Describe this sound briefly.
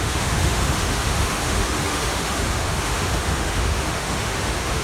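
Turbulent whitewater of the Niagara River at Niagara Falls rushing and churning past a stone edge: a loud, steady rush with no let-up.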